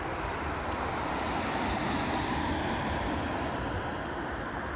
Sound effects > Vehicles
car sunny 07
engine, vehicle